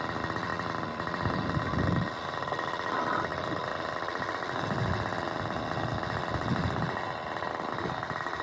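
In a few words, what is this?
machinery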